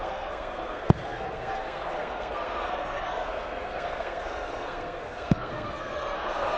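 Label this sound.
dartboard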